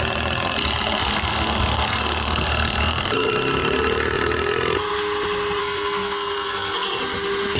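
Cordless drills running under load, drilling pilot holes and driving screws into wooden cross braces. About four and a half seconds in, the sound drops to a quieter, steady whine, and it jumps back near the end.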